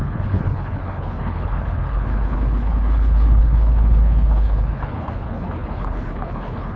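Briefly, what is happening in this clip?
Road traffic on the road alongside.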